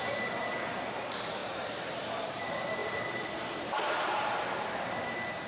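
High-pitched whine of 1/12-scale electric RC cars' brushless motors and gearing as they race on carpet, over a steady hall noise. A sudden loud noise about three and a half seconds in fades over about a second.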